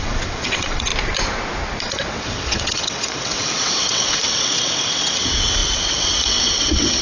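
Aluminium camping-table frame poles clicking and knocking into their hub sockets, a run of sharp clicks in the first three seconds and a couple more near the end. A steady high buzz starts about three seconds in.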